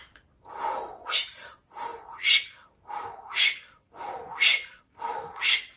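A woman making whispered, breathy hissing sounds in a steady rhythm, about one a second, each a soft breath followed by a sharp 'sh'-like hiss: unvoiced light-language vocalizing.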